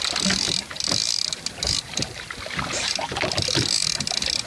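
Wind and sea noise aboard a small fishing boat, with patches of high hiss that come and go and short knocks from a fishing rod and reel being worked against a hooked fish.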